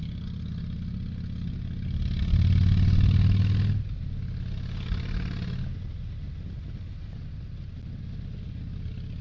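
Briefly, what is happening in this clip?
Vehicle engine running steadily at low speed with a low hum.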